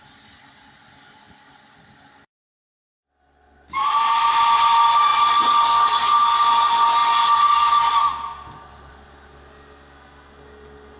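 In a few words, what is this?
steam whistle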